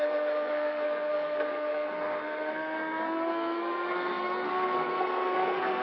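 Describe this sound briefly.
Pro Boat Sonicwake 36-inch RC boat's brushless motor whining steadily on a 4S battery, heard from on board with water rushing along the hull.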